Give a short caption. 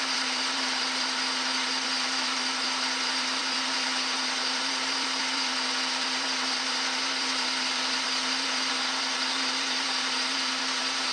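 Metal lathe running and taking a turning cut along a metal bar.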